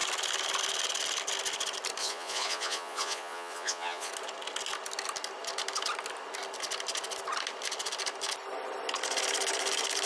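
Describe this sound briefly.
Scattered clicks and clinks of hand tools on metal over a faint steady hum.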